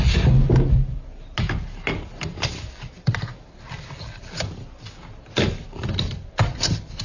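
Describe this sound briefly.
Plastic thread spools and a spool stand knocking and clattering on a granite countertop as a rabbit noses and pushes them about.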